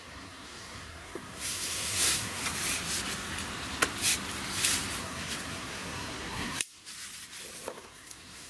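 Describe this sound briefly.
Blade of a Cold Steel SR1 Lite folding knife carving wood, a run of scraping cuts taking off shavings.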